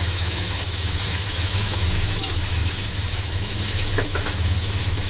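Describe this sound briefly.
Chicken pieces frying in their own released fat and oil, a steady sizzle, over a steady low hum.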